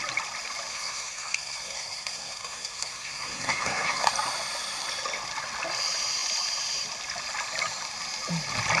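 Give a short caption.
Scuba divers breathing through regulators underwater.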